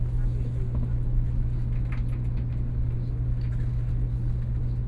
Taipei Main Station, Taiwan - from the platform
Taiwan High Speed Rail, Walking into the car from the platform, Messages broadcast station, Zoom H4n+ Soundman OKM II
Zhongzheng District, Taipei City, Taiwan, 30 January 2014